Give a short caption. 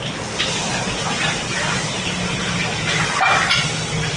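Dishes and cutlery clinking and clattering now and then.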